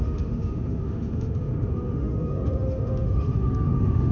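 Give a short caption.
Steady loud rumble of an Airbus A330-900neo heard from inside the cabin during the landing phase.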